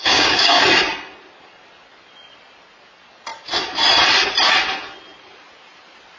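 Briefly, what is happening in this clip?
A groundhog gnawing and scraping at the wire legs of a small charcoal kettle grill.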